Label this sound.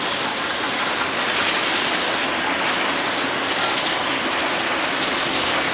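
steam locomotive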